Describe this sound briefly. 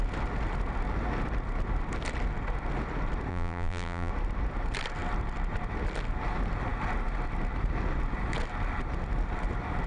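Wind buffeting the microphone of a camera on a moving road bike, with tyre rumble on rough asphalt, a steady loud rushing noise with occasional sharp clicks from bumps in the road.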